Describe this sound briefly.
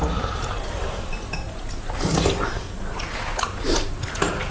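Close-up eating sounds: chewing and wet mouth noises, with scattered small clicks and scrapes from fingers mixing rice and a serving spoon against the plates and bowl.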